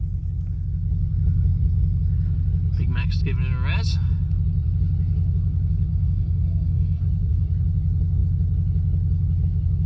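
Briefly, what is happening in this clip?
A 4x4's engine idling steadily, heard from inside the cab as a constant low drone, with faint voices now and then.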